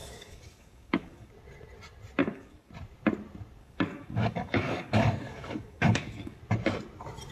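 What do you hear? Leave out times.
Wooden stick scraping along a silicone sealant joint in a tiled corner.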